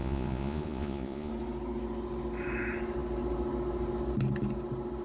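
A steady low hum, then about four seconds in a loud mechanical clunk and a few lighter clicks as the play key of a Sony WM-D6 Professional cassette Walkman is pressed down and its tape transport engages.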